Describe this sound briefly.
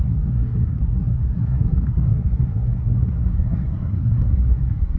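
Harley-Davidson Electra Glide's V-twin engine running steadily at low revs.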